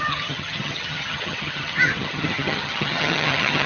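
Small waves washing over rocks and sand at the water's edge, a steady rush of surf with wind buffeting the microphone.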